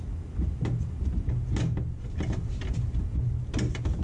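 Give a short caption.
Irregular metallic clicks and clinks of hand work on a transfer case shifter cable and its bracket under a Jeep, over a steady low hum.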